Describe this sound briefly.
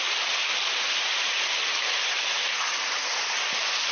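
Small artificial waterfall pouring onto rocks: a steady rushing splash of water that thins briefly a few times.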